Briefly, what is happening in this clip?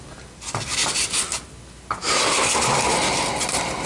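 Hands handling a small DC pump motor and its wires.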